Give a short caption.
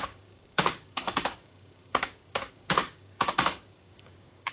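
Typing on a computer keyboard: irregular keystrokes in short clusters.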